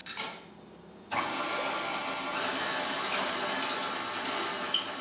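Stand mixer switched on about a second in, its motor running steadily as the wire whisk beats eggs and milk in the steel bowl.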